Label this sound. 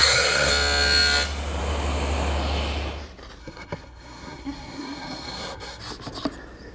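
table saw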